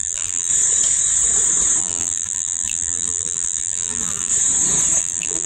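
Steady, high-pitched chorus of insects, cricket-like in character, trilling without a break.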